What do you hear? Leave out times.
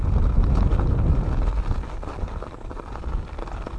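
A mountain bike rolling down a snowy, grassy trail: wind buffeting the microphone over the rumble of the tyres on snow, with scattered light clicks and rattles.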